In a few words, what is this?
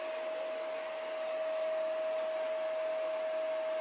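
electric motor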